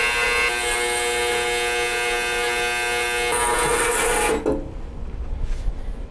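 Ultrasonic cleaner running with an iPhone logic board held in its bath of cleaning solution to loosen flux: a steady buzzing hum with a high hiss. It gets louder about three and a half seconds in and cuts off suddenly about a second later, leaving only faint splashes.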